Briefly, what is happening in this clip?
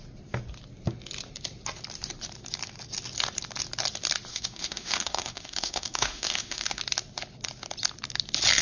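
Foil wrapper of a Pokémon card booster pack being torn open and crumpled.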